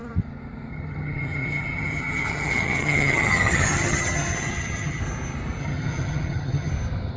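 Electric ducted-fan jet (E-flite Havoc, stock 80mm fan motor with a Wemotec EVO rotor) flying past: its high whine grows louder, peaks about halfway through, then drops in pitch as it passes. Wind buffets the microphone near the end.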